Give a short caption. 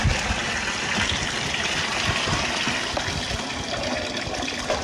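Rinse water pouring in a steady gush from a plastic basin of washed beans into a plastic bucket as the beans are drained.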